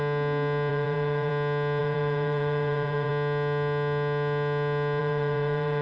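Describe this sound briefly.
Steady, loud drone of several held tones with many overtones, from a sound art installation; it does not change in pitch or level.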